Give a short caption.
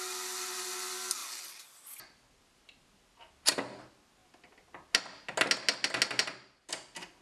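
Mini metal lathe turning an aluminium bar.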